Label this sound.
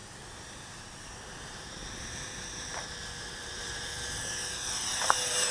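RC airplane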